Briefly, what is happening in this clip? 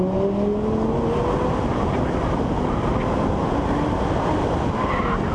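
A car engine pulling up through the revs, its note climbing in long glides and dropping back several times as the driver shifts or lifts off, over a steady rush of wind and tyre hiss on a wet road.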